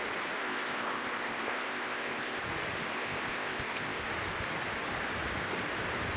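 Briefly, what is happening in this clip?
Steady rain falling on leaves and trees: an even hiss with scattered ticks of single drops.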